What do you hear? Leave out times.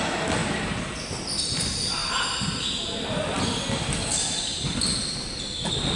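Basketball game on a hardwood court: a ball bouncing repeatedly on the floor, sneakers squeaking, and players' voices calling out, all echoing in a large hall.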